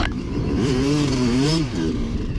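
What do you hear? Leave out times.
Enduro dirt bike engine under way off-road, the revs rising and falling again and again as the throttle is worked over rough ground.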